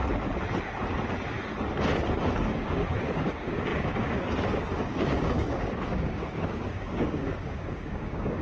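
Wind buffeting the microphone: a loud, uneven rumble that surges in gusts, strongest about two and five seconds in.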